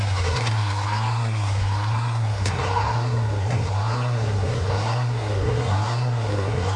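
The tank truck's large engine running just after its first cold start of the year, brought to life with ether. Its low running note swells and eases about once a second.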